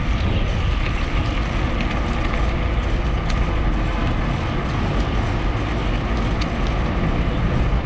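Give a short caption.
Bicycle rolling steadily along a paved path, heard from a camera mounted on the bike: a constant low rumble of tyres and wind on the microphone, with small rattles and clicks from the bike.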